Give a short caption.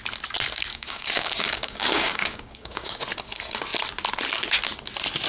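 Foil wrapper of a 2021 Donruss football card pack being torn open and crinkled by hand.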